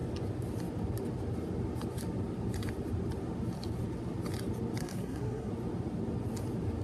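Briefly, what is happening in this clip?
Small plastic clicks from the layers of a Qiyi 3x3 keychain mini cube being turned by hand, coming irregularly one or two at a time, over a faint steady low hum.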